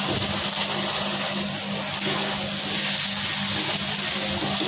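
Chopped tomatoes sizzling in hot oil and fried masala in a kadai: a steady hiss.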